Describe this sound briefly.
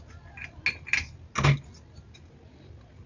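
Small clicks and light metallic taps from hands working inside a chandelier's metal center body, handling its wires and fittings.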